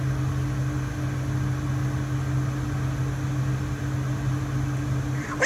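Steady low electrical hum with a faint even hiss. In the last moment, high squeaky voice-like sounds begin.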